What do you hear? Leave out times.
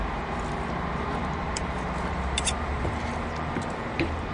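A large kitchen knife cutting and shredding tender boiled beef short rib meat on a wooden cutting board: soft squishy cutting with scattered taps of the blade on the wood.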